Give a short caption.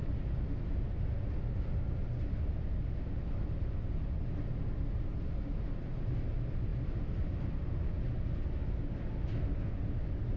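Steady low rumble on the deck of a ship under way, from its engines and the wind, with no break.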